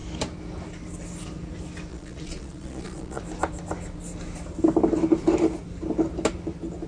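A fine-pointed marking tool scratching on wood as it traces around the edge of a wooden block, in a quick run of short strokes in the second half, over a faint steady hum.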